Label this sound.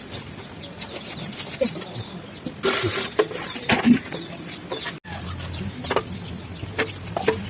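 chicken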